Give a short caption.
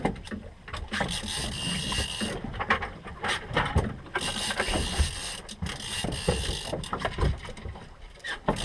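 Deck sounds of a small fishing boat at sea: a constant rush of wind and water, with irregular knocks and clatter of gear on the deck.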